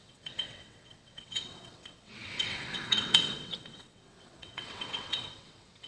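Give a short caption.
Small metal parts of a starter motor clicking and clinking lightly as they are handled and fitted together by hand, each click with a brief ringing, in scattered little clusters.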